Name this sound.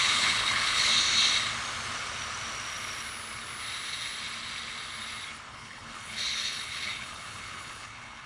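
wind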